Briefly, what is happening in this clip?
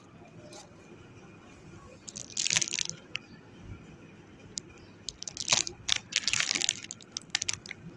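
Clear plastic jewellery bags and cellophane wrapping crinkling as they are handled, in three short bursts.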